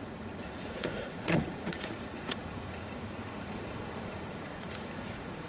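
Steady, high-pitched chirring of insects in the background. A sharp click about one and a half seconds in and a few fainter clicks around it come from a hand wire crimper working on a wire and eyelet.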